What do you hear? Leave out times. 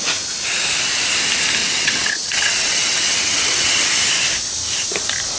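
Aerosol spray paint can spraying with a steady hiss, in a string of long sprays broken by brief pauses as the paint is laid on.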